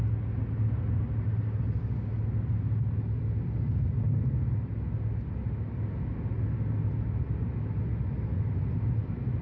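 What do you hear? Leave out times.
Steady cabin road noise of a car driving at highway speed on wet pavement.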